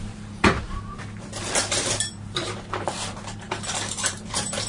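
Metal objects clinking and rattling as they are handled off to one side: a knock, then a busy run of small clinks and rings from about one and a half seconds in.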